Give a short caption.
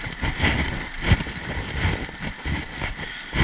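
Mountain bike riding over a rough dirt trail: irregular thumps, knocks and rattles from bumps under the wheels, over a steady rolling and wind noise.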